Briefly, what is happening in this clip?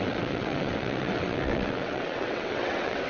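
Steady, even rush of fast-flowing creek water in the canyon below.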